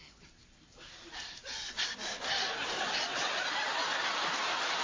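Studio audience laughing, starting quietly and swelling loud about two seconds in.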